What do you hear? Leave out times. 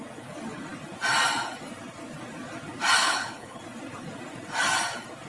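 A woman's breathing during lunges.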